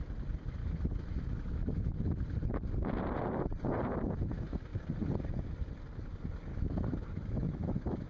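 Wind buffeting the microphone as a steady low rumble, with two louder rushes of wind noise about three and four seconds in.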